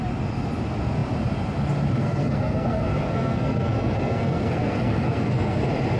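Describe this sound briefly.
Taiwan Railway EMU800 electric multiple unit pulling away and accelerating: a steady rumble of wheels on the rails.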